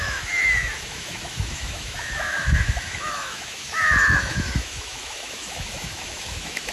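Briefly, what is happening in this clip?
Crows cawing in repeated bouts of several calls, with a few low rumbles of wind against the microphone.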